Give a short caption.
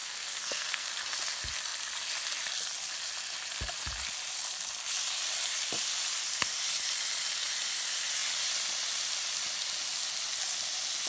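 Steaks sizzling in a hot black steel pan, a steady hiss with a few sharp clicks of a utensil against the pan.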